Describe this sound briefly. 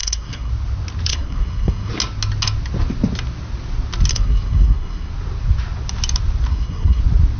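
Hand ratchet wrench clicking in several short runs, with single metallic ticks between, over a low steady background rumble.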